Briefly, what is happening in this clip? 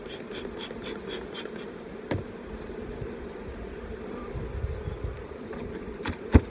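Honeybees humming steadily around an opened hive.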